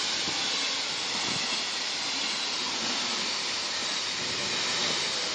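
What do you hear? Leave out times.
Electric-hauled intermodal freight train passing close by, its wagons loaded with lorry semi-trailers. The steady loud rumble and clatter of the wagon wheels on the rails fills the whole stretch.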